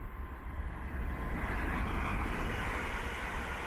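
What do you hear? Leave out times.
London Northwestern Railway Class 350 electric multiple unit, two units coupled, passing on the main line.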